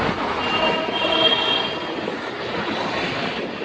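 Street traffic noise, with a thin high-pitched squeal from about half a second to two seconds in.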